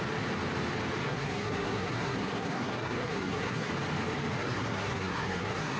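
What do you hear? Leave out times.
Automatic train washing plant running: tall vertical rotating brushes and their drive motors working against the side of a passenger train car. A steady rushing noise with a faint steady hum underneath.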